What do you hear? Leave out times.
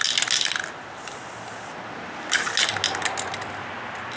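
Aerosol spray-paint can being shaken, its mixing ball rattling in two short bouts.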